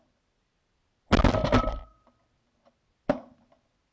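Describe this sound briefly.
A ragged volley of shotgun shots from several hunters, about nine in all, firing 7.5 shot dove loads.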